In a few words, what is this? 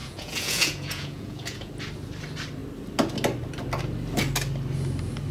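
handling noise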